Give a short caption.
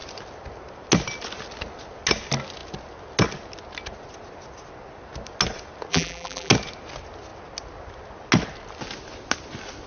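A hatchet chopping a thin sapling at its base. It lands a run of about sixteen sharp, irregular chops.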